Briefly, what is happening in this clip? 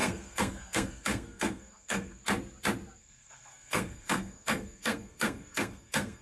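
Hammer driving nails into a wooden cabinet frame.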